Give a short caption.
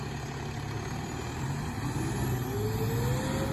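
Fire department aerial ladder truck's diesel engine running at a low idle.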